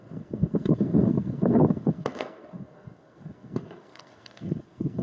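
Fireworks going off: two sharp cracks of bursting shells, about three seconds apart, among clusters of lower thumps and crackling.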